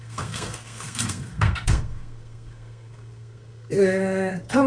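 Handling noise: a rustle and a couple of sharp knocks, then, near the end, a woman's drawn-out hesitation sound as she starts to speak, over a low steady hum.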